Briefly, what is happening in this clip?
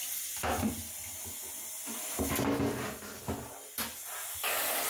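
Water from a handheld shower running steadily into a bathtub, rinsing a tumble dryer's plastic condenser unit.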